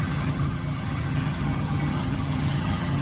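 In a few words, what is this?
freight train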